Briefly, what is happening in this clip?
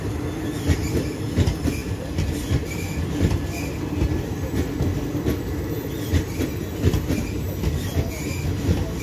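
Passenger coaches of an Indian Railways express train rolling past at speed: a steady rumble of wheels on rail, broken by sharp clacks as wheels cross rail joints, with brief high wheel squeaks.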